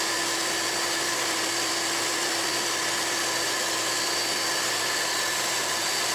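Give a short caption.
Dumore toolpost grinder and a shop vacuum spark pickup running together while the grinding wheel dresses a lathe live center to a 60-degree point: a loud, steady whine with several held tones.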